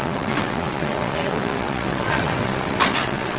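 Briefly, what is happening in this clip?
Steady rumble of onboard machinery and ventilation inside a submarine compartment.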